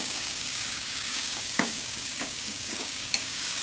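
Boiled jackfruit pieces and potato sizzling in hot mustard oil in a kadai, stirred with a wooden spatula that knocks and scrapes against the pan several times. The loudest knock comes about two seconds in.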